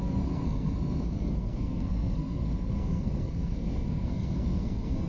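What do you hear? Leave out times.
Steady airliner cabin noise on approach to landing: engines and air rushing past the fuselage, heard from inside the cabin.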